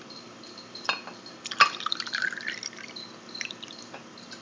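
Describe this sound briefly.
Everclear pouring from its glass bottle into a shot glass, the pour rising in pitch as the glass fills.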